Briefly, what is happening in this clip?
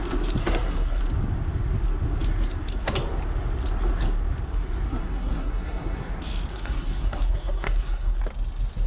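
Riding a bicycle with a handlebar-mounted camera: steady wind buffeting on the microphone and tyre rumble, with scattered sharp clicks and rattles from the bike as it rolls over the path and paving.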